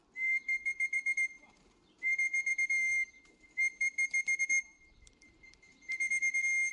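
A pigeon fancier's whistle blown in four high-pitched blasts of about a second each. Some blasts are held steady and others are broken into a fast trill. It is used to call the homecoming racing pigeons down to the loft to trap.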